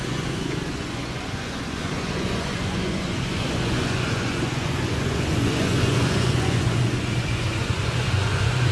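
Steady engine rumble with a low hum, growing gradually louder.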